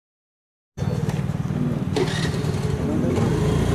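A motor vehicle's engine running steadily, with people's voices in the background and a brief knock about two seconds in. The sound starts abruptly about a second in, after silence.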